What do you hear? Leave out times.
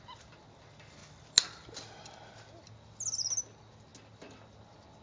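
Short, high-pitched chirping calls in scattered bursts of several notes.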